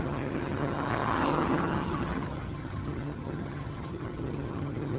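Road bike tyres rolling on asphalt at speed, a steady rushing hum, with a louder swell between one and two seconds in.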